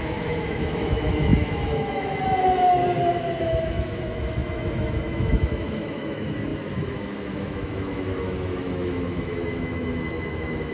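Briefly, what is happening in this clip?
c2c Class 357 Electrostar electric multiple unit running in along the platform and slowing: a falling whine from the traction equipment over the rumble of the wheels on the rails. There are a few sharp knocks from the wheels.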